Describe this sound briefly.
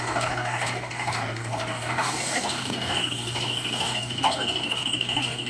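A JCB 3DX backhoe loader's diesel engine runs steadily while the backhoe digs, with frequent rattles and scrapes from the bucket and arm.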